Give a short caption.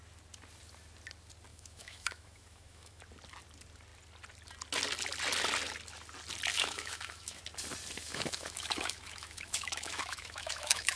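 Wet dyed cloth being lifted and rinsed in a steel basin of water, with water pouring and dripping off it and sloshing in irregular bursts.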